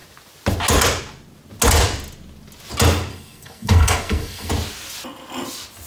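A practice-room door being shoved hard against its frame, banging about five times, roughly once a second. The latch will not catch and the door springs back open each time.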